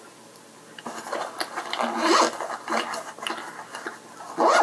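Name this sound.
handling noise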